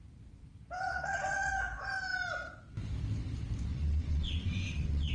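A rooster crowing once, a single crow of about two seconds that cuts off abruptly. A low rumble follows, with a few short high chirps near the end.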